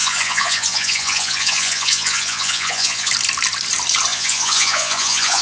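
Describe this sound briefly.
Filter pump outflow splashing and churning the water of a bathtub turtle pond.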